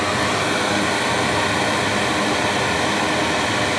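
Steady fan-like hiss with a faint hum, unchanging throughout.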